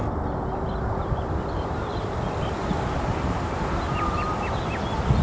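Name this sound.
wind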